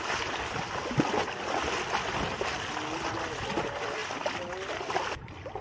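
Seawater splashing and sloshing against a boat's side, stirred by a sailfish held at the surface by hand. The splashing drops away abruptly near the end.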